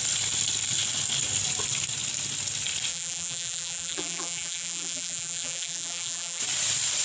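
Potatoes, peas and freshly added chopped tomatoes sizzling in hot oil in a frying pan, a steady hiss that grows a little louder about three-quarters of the way through. A few faint knocks are heard over it.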